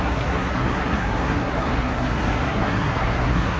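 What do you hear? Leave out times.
Bombardier Global Express business jet's twin Rolls-Royce BR710 turbofans at takeoff thrust as it lifts off and climbs away: a steady, even roar heard from a distance.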